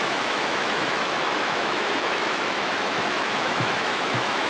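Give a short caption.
Steady rush of a waterfall pouring over rocks, an even hiss with no change.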